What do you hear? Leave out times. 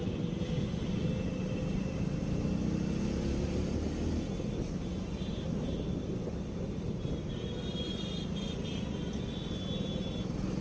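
Small commuter motorcycle engine running while ridden in stop-and-go city traffic.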